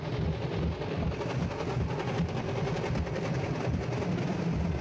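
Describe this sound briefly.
Loud, dense drumming from street procession drummers, with a crowd around them.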